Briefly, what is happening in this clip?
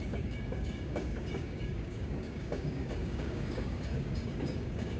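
Freight cars rolling past on the rails, a steady low rumble with wheels clicking over the rail joints.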